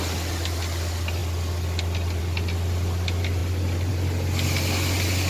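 Vehicle engine and road noise heard from inside the cab while driving on a road coated with hail ice and meltwater: a steady low drone with scattered light ticks, and a rush of hiss starting near the end.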